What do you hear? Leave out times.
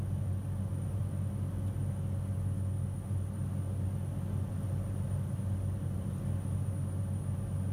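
Cessna Caravan's single turboprop engine and propeller in flight, heard from inside the cockpit: a steady low drone with a thin high whine held constant above it.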